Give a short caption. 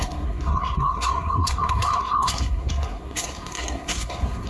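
Zebra doves cooing: two short phrases of quick, bubbling notes.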